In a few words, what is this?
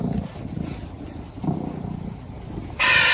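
dog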